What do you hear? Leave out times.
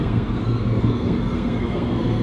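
Kawasaki R160B subway train with Siemens propulsion running.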